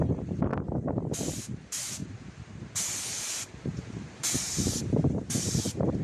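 Compressed-air paint spray gun with a gravity-feed cup, triggered in five short hissing bursts of about half a second each as it sprays paint, over a low, irregular rumble.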